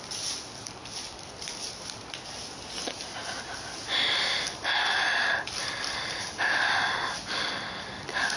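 A person breathing heavily close to the microphone, in repeated puffs that start about three and a half seconds in, after a few faint clicks.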